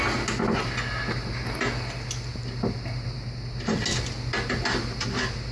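Scattered small clicks and ticks from a brass compression nut and an adjustable wrench being handled and fitted onto a copper water supply line, with a cluster of clicks about three and a half to four and a half seconds in, over a low steady hum.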